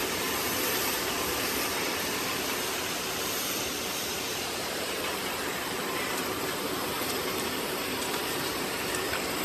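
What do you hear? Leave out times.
Bouillon cube wrapping and packing machinery running: a steady mechanical noise with a faint hum.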